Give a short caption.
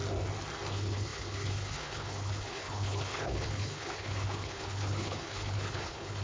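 Beef and vegetables stewing gently in their own juice in a frying pan, giving a faint, even sizzle, with a few soft clicks.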